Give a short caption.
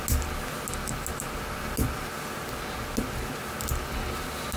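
Small plastic clone building bricks clicking and snapping together as they are pressed and handled.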